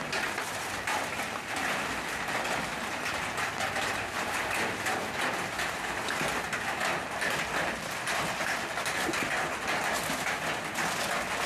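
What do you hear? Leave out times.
Aluminium foil crinkling and rustling as hands pack meat into it and fold it over, with birds calling in the background.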